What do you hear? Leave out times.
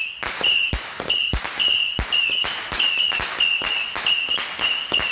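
Ground firework going off.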